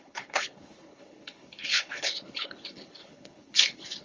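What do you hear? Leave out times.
Pages of a small paper memo pad being handled and turned.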